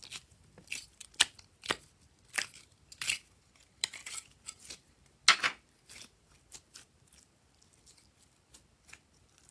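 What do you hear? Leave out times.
Hands squishing and stretching glossy slime, giving runs of sharp, sticky crackles and pops.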